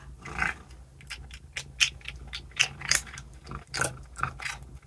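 Calico cat crunching and chewing a small dry treat: an irregular run of short, crisp crunches.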